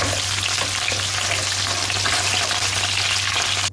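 A tempering of mustard seeds, dals, dried red chillies, green chillies and curry leaves frying in hot oil in a pan, with a steady sizzle full of tiny crackles as a wooden spatula stirs it. It cuts off abruptly just before the end.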